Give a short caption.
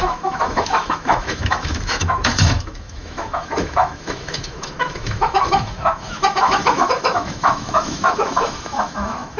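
Hens clucking and squawking in a coop.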